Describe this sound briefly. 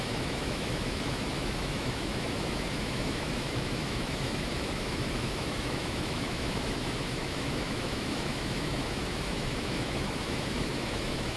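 Waterfalls and rapids on a river: a steady, unbroken rush of falling white water.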